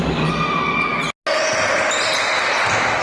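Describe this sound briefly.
Basketball game sound on an indoor hardwood court: a ball bouncing, short high sneaker squeaks and steady hall noise.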